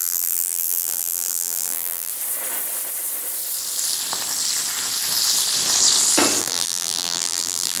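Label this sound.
frying food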